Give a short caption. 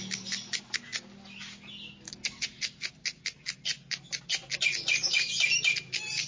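Black-winged starlings calling: a busy run of harsh squawks, chirps and whistles.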